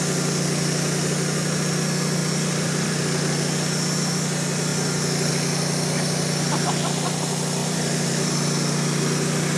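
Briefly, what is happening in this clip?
Logosol B751 PRO band sawmill's engine idling.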